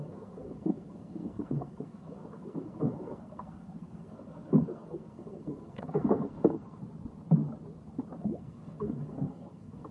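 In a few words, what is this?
boat hull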